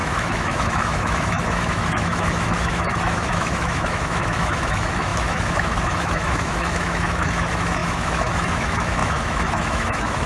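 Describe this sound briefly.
Water jet from a squirrel-statue pond fountain pouring steadily onto the pond surface: a continuous splashing rush with a faint low hum beneath.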